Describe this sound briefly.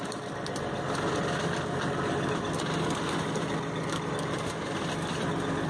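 A fishing boat's engine running steadily, with scattered knocks and clatters over it.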